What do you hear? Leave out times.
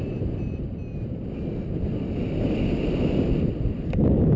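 Wind noise from airflow buffeting the microphone of a camera on a paraglider in flight, a steady low rumble.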